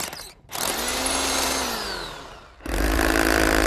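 Hammer drill boring into granite: the drilling stops, the motor whines down with a falling pitch, and drilling starts again about three seconds in.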